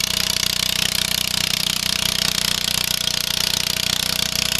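A 10 hp International Cub Cadet garden tractor's single-cylinder engine running steadily with a rapid, even beat.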